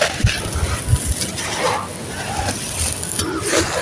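A dry sand-cement chunk crunching and crumbling in bare hands, with gritty crumbs pouring onto a loose pile. A few dull thumps are heard, the loudest about half a second in.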